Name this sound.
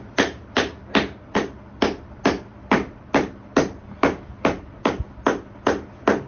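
hammer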